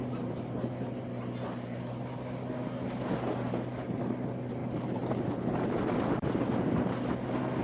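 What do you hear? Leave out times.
Motorbike engine running at a steady cruising speed, with wind rushing over the microphone.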